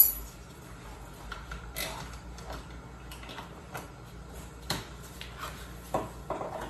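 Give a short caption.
Hand screwdriver working on a Kwikset door latch, metal on metal: scattered small clicks and taps.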